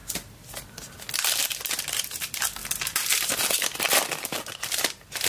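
Foil trading card pack wrapper crinkling and crackling as it is torn open and handled. The crinkling is densest through the middle and eases off near the end.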